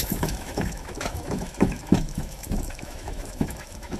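Dogs shifting about in the back of a van: irregular taps and scrapes of claws and paws on the hard floor, mixed with small clicks and rattles, with two louder knocks about two seconds in.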